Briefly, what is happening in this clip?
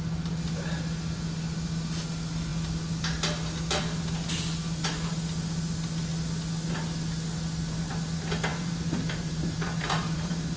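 Scattered faint clicks and light metal taps as a handheld screwdriver drives a screw into the thin sheet-metal bottom plate of a tankless water heater's mounting bracket, over a steady low hum.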